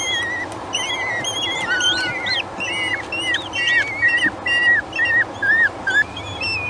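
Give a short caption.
Eurasian kestrel chicks begging with rapid, high, overlapping chirps while the adult female feeds them.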